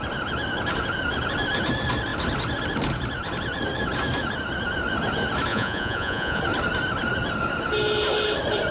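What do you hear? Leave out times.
Kintetsu express train running, with a continuous high-pitched squeal that wavers slightly in pitch over the rumble of the wheels on the track, typical of wheel flanges grinding on a curve.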